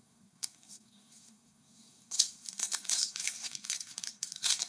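Foil wrapper of a Topps Chrome baseball card pack crinkling as it is handled and opened, starting about two seconds in and running on as a dense crackle.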